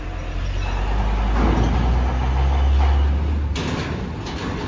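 Light box truck driving off a ferry ramp onto the steel dock grating, its engine a deep rumble that builds and then falls away suddenly about four seconds in, followed by clanks of the wheels over the steel ramp plates.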